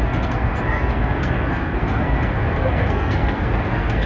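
Steady drone of road traffic, with a low rumble underneath and no single vehicle standing out.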